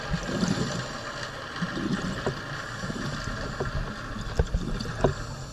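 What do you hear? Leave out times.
Scuba diver breathing through a regulator underwater.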